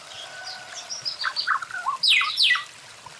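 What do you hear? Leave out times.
Golden-winged cacique (tecelão) singing.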